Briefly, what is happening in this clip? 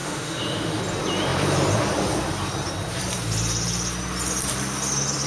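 Outdoor garden ambience.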